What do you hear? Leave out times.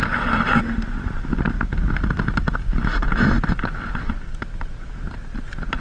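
BMW E90 320i four-cylinder petrol engine idling after a cold start at about −17 °C. Over it come many short knocks, scrapes and crunches as the car is left and someone walks round it through snow.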